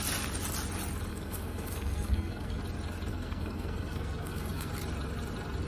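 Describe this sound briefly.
A steady low engine hum, like a vehicle idling.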